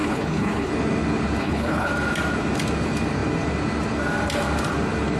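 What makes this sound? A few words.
heat transfer machine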